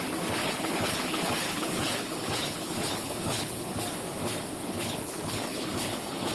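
Automatic paper cup forming machine running, its indexing turret and presses making a steady mechanical clatter with a fast, even rhythm of clicks.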